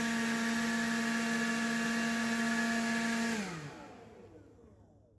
Sound effects > Other mechanisms, engines, machines
TOOLPowr-Samsung Galaxy Smartphone, CU Bauer 20V Leaf Blower, Turn On, Run, Off, Low Speed Nicholas Judy TDC
A Bauer 20V leaf blower turning on, running at low speed and turning off.
Phone-recording, low-speed